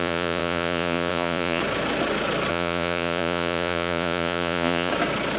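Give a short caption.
Tractor engine idling steadily, with a few faint metallic clinks as bolts are handled and fitted to the packer frame.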